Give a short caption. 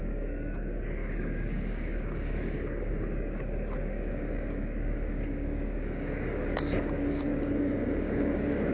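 A fire engine running, a loud, steady rumble with a constant hum.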